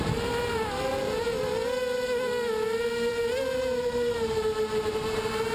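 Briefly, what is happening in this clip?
QAV250 racing quadcopter's four brushless motors and propellers whining steadily, heard from a GoPro mounted on the drone, the pitch wavering up and down as the throttle changes through the laps. Low wind rumble on the microphone underneath.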